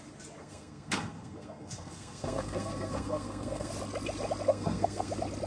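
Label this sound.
water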